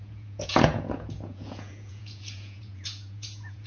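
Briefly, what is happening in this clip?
Saw chain clinking and rattling as it is worked by hand round the drive sprocket and onto the bar of a Stihl MS660 chainsaw.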